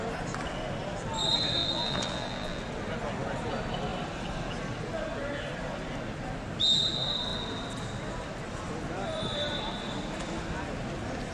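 Murmur of voices in a large gym hall, with three short high whistle blasts from referees on other wrestling mats. The blasts come about one and a half, six and a half and nine and a half seconds in, and the middle one is the loudest.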